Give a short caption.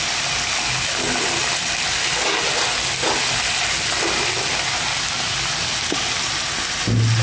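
Coiled sausages frying in oil on a bed of sliced onions, a steady sizzle as they start to give off their juices.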